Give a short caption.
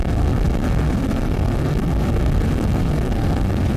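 Wind rushing over the microphone of an RC model airplane's onboard camera, loud and overloaded, as the plane glides in low with its motor throttled back.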